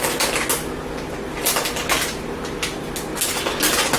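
Irregular crisp crackles and clicks from a crunchy snack being eaten, several close together near the end.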